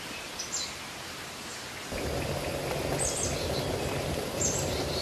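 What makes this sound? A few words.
boiling pot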